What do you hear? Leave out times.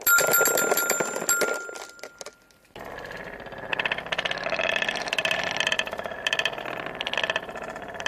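Many glass marbles rolling and clattering down a Haba wooden marble run, knocking on the wooden wavy track.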